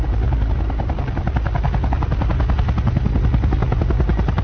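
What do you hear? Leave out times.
Camera drone's propellers running steadily in hover: a continuous low, fluttering hum.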